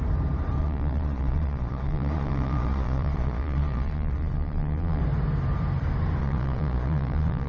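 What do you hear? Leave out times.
Idling diesel truck engine: a steady low drone that holds level throughout.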